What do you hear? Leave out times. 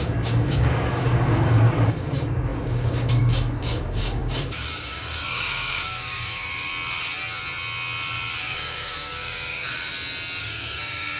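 Handheld electric shaver running against the cheek and beard.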